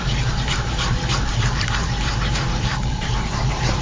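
Pan of mushroom and white wine sauce cooking on the stove: a steady soft hiss with faint crackles, over a low steady hum.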